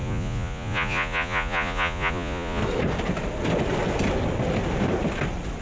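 Kitchen knife slicing bitter melon on a wooden cutting board: light, sharp taps of the blade on the board, a quick run of about four a second between one and two and a half seconds in, then scattered taps.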